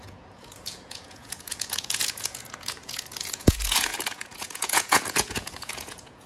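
A foil Pokémon booster pack wrapper crinkling and tearing as the pack is opened, in a rapid, crackly run lasting about five seconds. There is a single soft thump near the middle.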